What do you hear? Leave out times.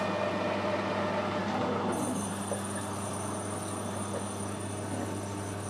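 Abrasive tape rubbed back and forth over a pitted steam-valve spindle turning in a metal lathe, polishing it: a rasping in quick even strokes over the lathe's steady hum.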